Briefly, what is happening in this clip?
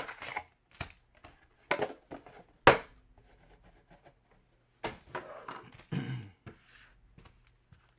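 Panini Contenders football card packs being torn open by hand: foil wrappers crinkling and ripping in irregular bursts.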